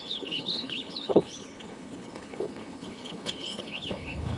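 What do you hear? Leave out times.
Outdoor farmyard ambience.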